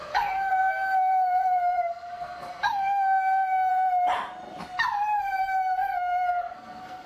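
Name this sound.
dog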